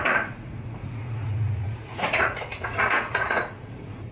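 Steel kitchen utensils clinking and clattering against each other: one short clatter at the start, then a quick run of clinks about two seconds in.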